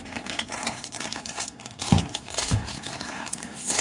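Plastic blind-bag toy wrapper crinkling as it is handled and torn open, with a louder rip near the end. A couple of soft low thumps come about two seconds in.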